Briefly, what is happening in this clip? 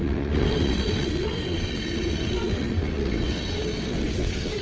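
Loaded coal cars of a unit coal train rolling past, a steady rumble with wheels clattering over the rail joints.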